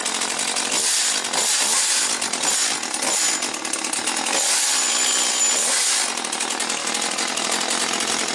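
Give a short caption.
New Echo CS-271T two-stroke top-handle chainsaw running on its first start, revved up and let back down again and again.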